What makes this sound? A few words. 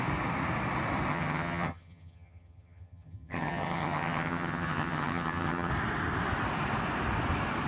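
propane torch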